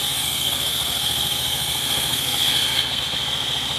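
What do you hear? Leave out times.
Sawmill band saw ripping rain tree planks.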